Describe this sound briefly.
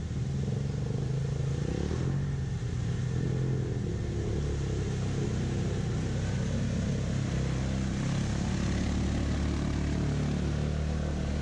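ATV engines running through a flooded mud trail, the revs rising and falling as the quads push through the water.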